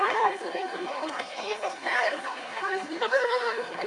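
A walking group of schoolchildren talking over one another: steady overlapping chatter of many voices with no single clear speaker.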